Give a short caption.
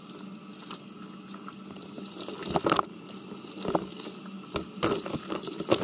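Kitchen tap running steadily into the sink, with irregular louder splashes and swishes as hair is rinsed under the stream.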